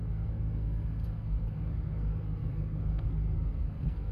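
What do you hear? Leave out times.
Inside a moving car.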